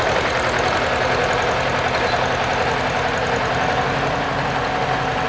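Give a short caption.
Farmall Super C tractor's four-cylinder engine running steadily under load as it drags loose dirt with a rear implement, the engine note shifting up and down a few times as it works.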